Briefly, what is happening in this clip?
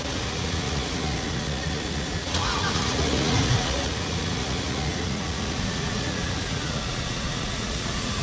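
Twin Ilmor V8 marine engines starting one after the other.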